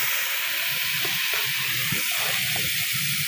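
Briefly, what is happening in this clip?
Hot ghee tadka of fried garlic, dried red chillies and cumin poured from a frying pan into a pot of cooked dal, hissing and sizzling loudly. A few clatters of the pan come first.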